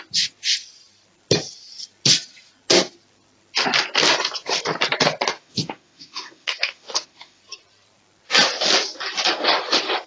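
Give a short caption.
Thin plastic sheet crinkling and rustling as it is handled and smoothed flat by hand, in three irregular spells of crackle with pauses between.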